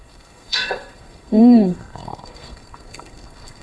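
A metal spoon clinks once against the cooking pot with a short ring, then about a second later a short, loud hummed "mmm" whose pitch rises and falls: a sound of enjoyment while tasting the sauce.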